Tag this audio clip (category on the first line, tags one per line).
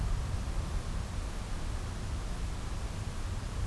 Soundscapes > Nature
meadow
raspberry-pi